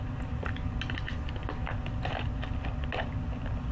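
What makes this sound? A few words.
handling clicks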